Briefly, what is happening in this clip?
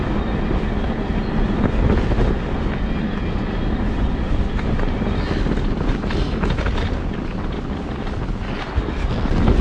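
Mountain bike rolling fast down a wet dirt forest trail.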